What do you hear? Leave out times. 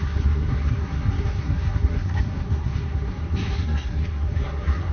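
Outdoor ambience.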